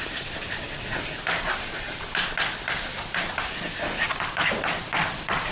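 Writing on a board during a lecture: a string of short, irregular taps and scratches, several a second.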